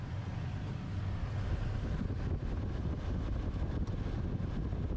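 Toyota Tacoma's V6 engine idling, heard from under the truck, just after an oil change. From about two seconds in there is rustling noise on the microphone as well.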